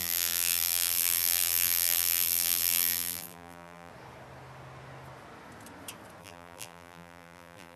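Ratchet wrench clicking in a fast, continuous run for about three and a half seconds while a bolt is backed out, then a few faint single clicks.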